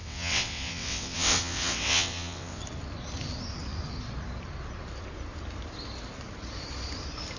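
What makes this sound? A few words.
rope handling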